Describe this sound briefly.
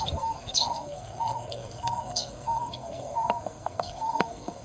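Natural outdoor ambience of small birds chirping over a steady high insect buzz.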